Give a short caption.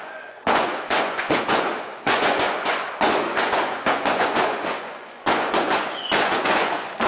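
Firecrackers going off in a continuous barrage.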